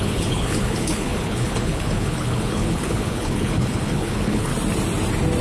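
Silicone spatula stirring wet brownie batter in a plastic bowl, with a few light taps against the bowl, over a steady hiss.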